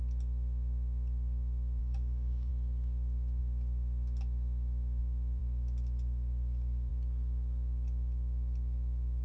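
Steady low electrical hum on the recording, with scattered sharp computer mouse clicks, a dozen or so spread irregularly.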